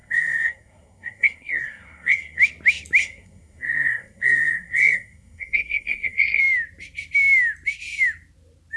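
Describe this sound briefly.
Someone whistling a tune in short notes around one pitch, some held level and some sliding downward, in phrases with brief pauses.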